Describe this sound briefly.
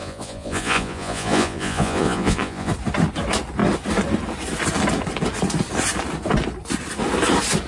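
Handling noise from a mower seat and its cover being worked by hand: the cover rustling as it is pulled and smoothed, and the seat shifting and knocking against the bench, in irregular knocks and scrapes.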